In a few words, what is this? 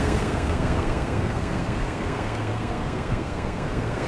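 ocean surf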